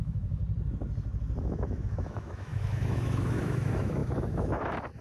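Snowmobile engine running while riding, a steady low drone that gets louder about halfway through, with wind rushing over the microphone.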